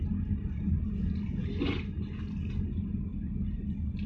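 Low steady rumble and hum of a ship's engine over sloshing harbour water, with a brief hissing swell about two seconds in.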